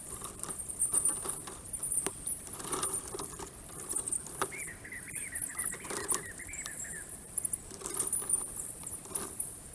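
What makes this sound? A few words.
birdsong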